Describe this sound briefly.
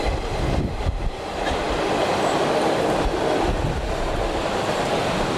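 Piggyback freight train of trailers on flatcars rolling past: a steady rumble and clatter of wheels on rail.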